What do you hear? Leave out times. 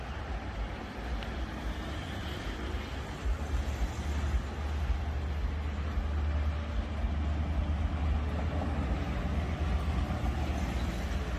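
Road traffic passing on a busy road, with cars and trucks going by, and wind buffeting the microphone in a heavy low rumble.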